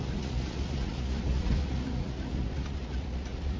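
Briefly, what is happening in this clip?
Steady rain and wet-road noise heard from inside a moving Jeep's cabin, with the engine and tyres running beneath the patter.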